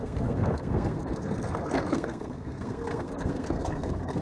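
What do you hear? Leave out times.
Mountain bike riding down a rough enduro trail, picked up by a bare chest-mounted action camera: tyres crunching over rock and dirt, the bike rattling, with wind buffeting the microphone.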